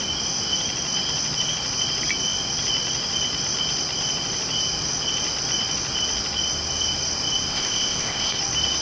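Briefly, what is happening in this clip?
Steady chorus of crickets and other night insects: a continuous high-pitched trill at two pitches.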